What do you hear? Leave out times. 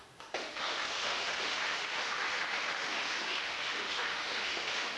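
Audience applauding: a few first claps.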